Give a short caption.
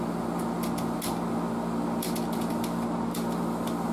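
Rotary line-voltage selector switch on a 1936 Triplett 1210A tube tester clicking from position to position as it is turned to set the line voltage.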